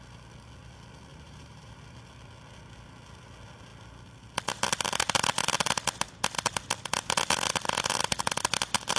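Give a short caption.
Consumer firework fountain (the 180, P3112) burning.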